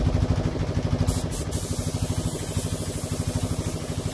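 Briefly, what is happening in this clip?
Air spray gun hissing steadily as it lays a light dust coat of clear lacquer, the gun turned right down.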